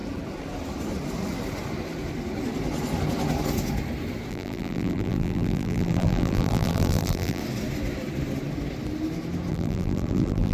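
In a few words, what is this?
go-kart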